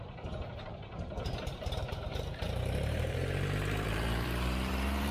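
Mahindra tractor's diesel engine running with a rough clatter, then revving up about two and a half seconds in, its pitch climbing steadily.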